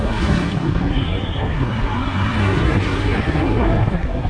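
Running noise of a moving road vehicle, heard from on board: a steady low engine hum with the rush of tyres and air. A short high beep, like a horn toot, comes about a second in.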